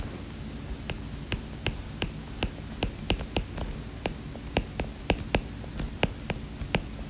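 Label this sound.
stylus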